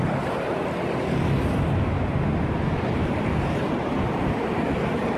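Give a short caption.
Steady, loud road-traffic and engine rumble with an even hiss, with no distinct knocks or clanks.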